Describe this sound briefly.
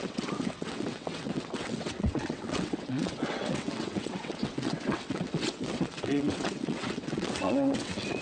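Many irregular knocks, crunches and rustles of people moving and working in dry undergrowth, with faint voices underneath.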